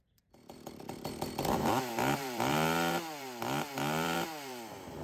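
Stihl 020 AV top-handle chainsaw's small two-stroke engine running and being revved up and down several times, then dropping back and fading near the end. Its owner says it runs well.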